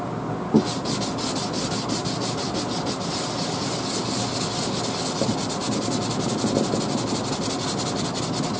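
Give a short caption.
Dry-sanding a paint run by hand with an 800-grit Tolecut sheet on a small block: a steady scratchy rubbing of the abrasive on the hard paint.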